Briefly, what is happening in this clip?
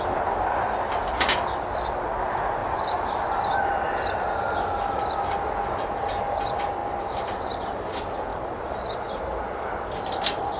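Steady high-pitched insect chorus, with occasional sharp taps and clicks of sheet-metal nest-box panels being handled and fitted.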